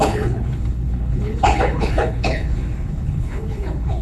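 A person coughing: one short cough near the start, then a sharp cough a little before the middle followed by a few more. A low steady hum runs underneath.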